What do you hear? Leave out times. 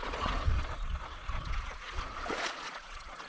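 Hooked largemouth bass thrashing and splashing at the water's surface as it is reeled in through the shallows, in short, irregular bursts of splashing.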